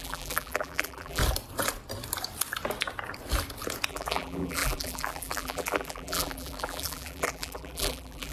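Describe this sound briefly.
Hands squeezing and kneading wet clear slime full of air bubbles: a dense run of wet squelching, clicking and popping.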